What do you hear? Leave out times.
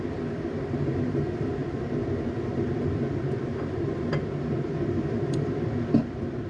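Steady low mechanical hum throughout.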